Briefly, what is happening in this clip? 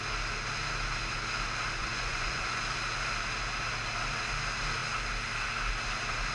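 Motorcycle cruising at steady speed: wind rushing over the handlebar-mounted camera with the engine running evenly underneath, no revving.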